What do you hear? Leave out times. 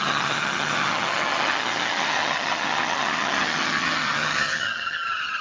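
A car spinning its tyres: loud, continuous tyre squeal over an engine held at steady high revs.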